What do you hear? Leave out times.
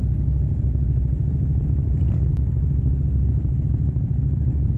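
Harley-Davidson touring motorcycle's V-twin engine rumbling steadily while cruising.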